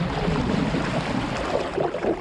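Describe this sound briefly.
Electric kayak under power from a brushless motor: a steady motor hum over water rushing past the hull and wind on the microphone.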